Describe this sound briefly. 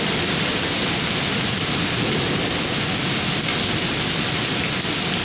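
Heavy rain falling steadily on grass, trees and standing water.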